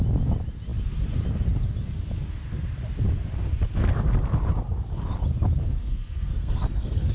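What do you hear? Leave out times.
Strong gusting wind buffeting the microphone, rising and easing in irregular gusts.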